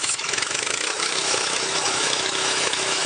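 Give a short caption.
Small gasoline engine on a homemade bandsaw mill running steadily, with a rattling mechanical clatter.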